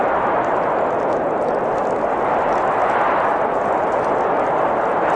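Blizzard wind blowing hard and steadily, a dense whooshing that swells a little about halfway through.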